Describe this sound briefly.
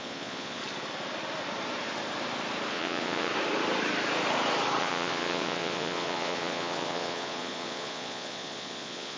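Forest ambience: a steady high insect drone.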